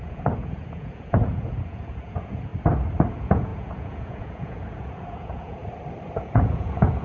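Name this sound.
fireworks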